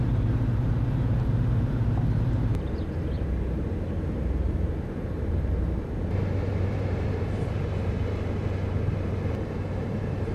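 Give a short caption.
Inland motor cargo barge's diesel engine running low and steady.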